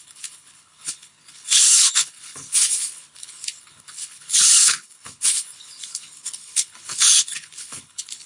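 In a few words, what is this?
drill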